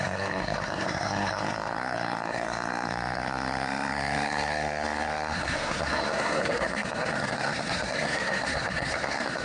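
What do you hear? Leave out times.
Small two-stroke gas engine on a motorized Huffy bicycle running under way, its buzz rising and falling in pitch as the throttle opens and closes.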